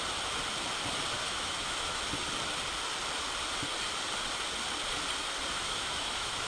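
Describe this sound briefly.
Steady hiss of skis sliding over packed snow, heard from a skier's camera.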